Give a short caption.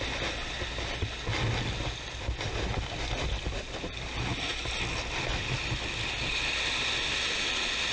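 Wind rumbling on the microphone and sea water washing over rocks, with a spinning reel being wound in during two stretches and a few sharp knocks.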